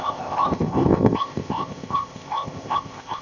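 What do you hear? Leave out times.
White-breasted waterhen (ruak-ruak) calling.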